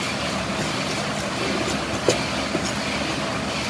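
A fork stirring egg into flour in a bowl, with a few light clicks of the fork against the bowl, the clearest about two seconds in, over steady background noise.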